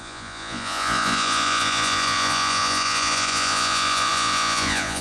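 Maxxfan Deluxe roof vent fan, switched by touching its control wires together: a click, then the fan motor spins up into a steady whine, which falls in pitch and dies away about four and a half seconds in as it is switched off again.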